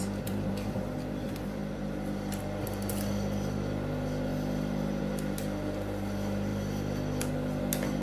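Electric sewing machine's motor humming steadily while the machine is not stitching, with a few faint clicks from handling the fabric and scissors.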